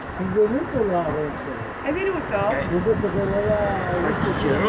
Castle of Lardirago (PV), Italy - people on the bench in front of the castle
people talk quitely on a bench. at the end the old guardian invites to visit the Castle